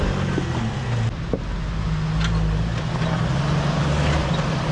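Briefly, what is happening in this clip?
Jeep engines crawling over a rocky dirt trail, the pitch repeatedly rising and falling as the throttle is worked and eased, settling toward a steadier low running tone later on.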